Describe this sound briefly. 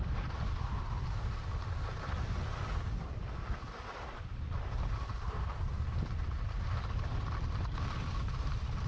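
Wind buffeting the microphone of a skier going downhill.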